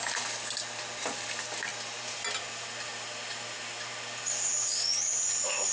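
Light clicks and taps from handling a dye syringe in and around a pot of wet wool roving, several in the first two and a half seconds. Near the end comes a thin, high squeak that rises slightly.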